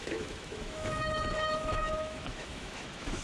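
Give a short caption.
Mountain bike riding over a wet trail and wooden plank bridge: tyre noise with scattered knocks and rattles from the bike.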